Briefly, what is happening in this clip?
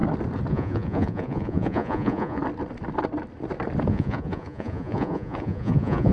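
Mountain bike rolling down a steep rocky trail: tyres crunching over loose stones, with a constant rattle of knocks and clicks as the bike bounces over rock, and wind rushing on the microphone.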